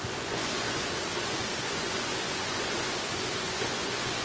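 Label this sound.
waterfall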